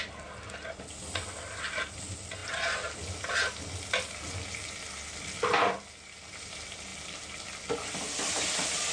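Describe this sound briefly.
Chopped tomatoes going into hot oil with fried onions and whole spices in an aluminium pressure cooker.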